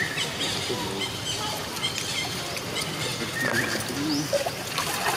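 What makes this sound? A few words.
animal chirps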